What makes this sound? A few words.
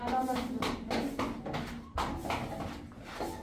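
speech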